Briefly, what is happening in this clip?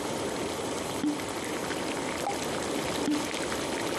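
Yellow-sand river clams boiling in a pot of water.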